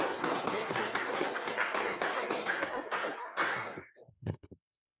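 Audience applauding, the clapping fading away about three and a half seconds in, followed by a few scattered taps.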